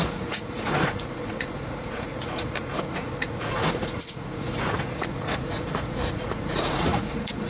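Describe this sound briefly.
Scattered clicks and knocks from hands working a UNI-T UT90A multimeter's rotary selector and test setup.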